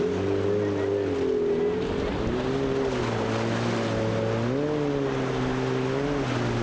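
A bank of outboard motors on a large boat running through rough inlet water, the engine pitch rising and falling together several times as the throttle changes, over the rush of churning water.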